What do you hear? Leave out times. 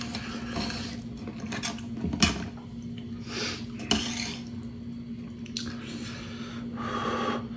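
A person eating thick Neoguri instant noodles: repeated slurps and chewing.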